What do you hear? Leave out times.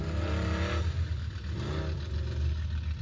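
Lifted 4x4 mud truck's engine revving over and over as it drives through a mud pit, the pitch rising and falling with each blip of the throttle.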